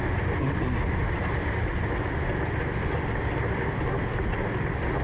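Steady wind rumble on the microphone of a bicycle-mounted action camera while riding a bicycle along, with the bike's rolling noise underneath.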